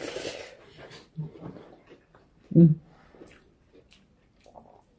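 Close-up eating sounds: chewing and lip smacks of a mouthful of rice and curry eaten by hand, with a short hummed vocal sound about two and a half seconds in.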